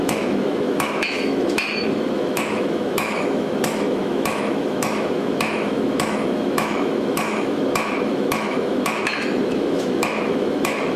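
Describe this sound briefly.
Hammer blows on red-hot steel against an anvil, forging the bar's end into a faceted knob.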